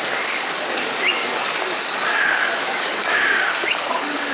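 Young mallards calling softly: a few short, thin, rising peeps, with two longer, rougher calls in the middle, over a steady outdoor hiss.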